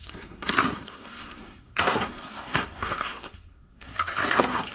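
Stones and gravel crunching and scraping in about four short gritty bursts, the loudest near the start and about two seconds in.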